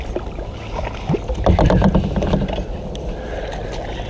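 Low, steady water and wind noise around a plastic sit-on-top kayak drifting on a river, with a few small knocks. A brief louder sound comes about one and a half seconds in.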